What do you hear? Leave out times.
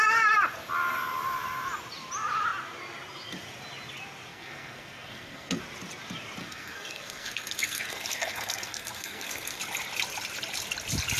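Water running from a PVC tap and splashing onto concrete as filter parts are rinsed under it.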